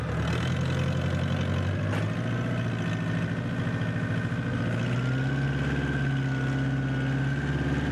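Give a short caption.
Forklift engine running steadily while it handles a hot-forged flange ring.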